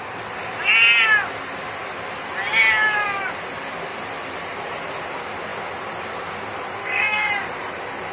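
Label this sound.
cat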